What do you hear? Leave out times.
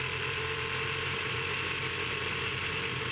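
Small racing engine of a caged open-wheel race car running hard and steady through the laps, its pitch rising and falling only slightly.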